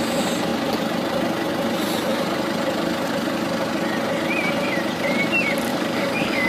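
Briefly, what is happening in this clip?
Steady low engine hum, like a vehicle idling, holding an even level with no pass-by swell.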